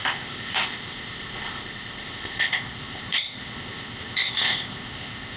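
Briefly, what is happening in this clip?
A slotted metal spatula and small ceramic plates clinking and scraping as meatloaf slices are lifted off a cutting board and plated. Seven short, sharp clinks come in small groups.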